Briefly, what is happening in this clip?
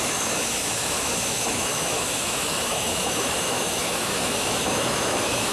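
Sakurai SC 102 DX screen printing press running: a loud, steady mechanical whir with a low hum underneath and a high whine that wavers slowly.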